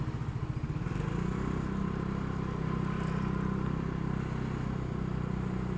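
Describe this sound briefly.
Lexmoto Aura 125cc scooter's engine running at low road speed.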